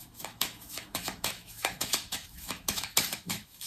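Tarot cards being shuffled and handled: an irregular run of sharp card clicks and flicks, several a second.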